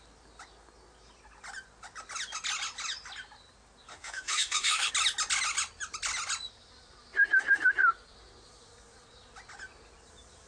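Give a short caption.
Eastern rosella chattering: bursts of rapid, scratchy high notes.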